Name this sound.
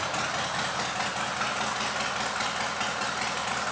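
motorcycle engine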